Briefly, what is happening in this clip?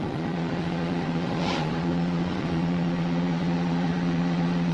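A vehicle driving along at steady speed: a constant engine drone with a held low hum over even tyre and road noise.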